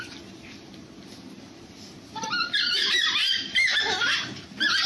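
Dogs scuffling: after a quiet start, from about halfway in comes a loud run of high-pitched yelps and whines, sliding up and down in pitch, with a brief pause near the end.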